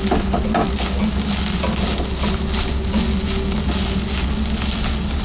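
Boiled rice, egg and vegetables frying in a hot pan: a steady sizzle with light crackle over a low hum. There is one sharp knock a little under a second in.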